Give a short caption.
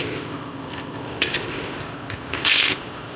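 Ratchet and torque wrench clicking and clacking on the bolts of a Honda K24 short block as they are loosened and retorqued.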